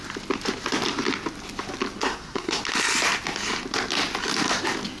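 A kraft-paper stand-up pouch of white chocolate chips being opened at the top by hand, crinkling with many irregular crackles, busiest about halfway through.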